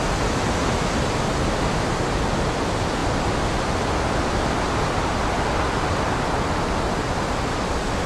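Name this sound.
running water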